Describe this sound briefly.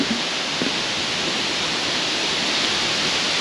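Wind rustling through the leaves of trees: a steady rushing hiss that swells and eases in two slow gusts.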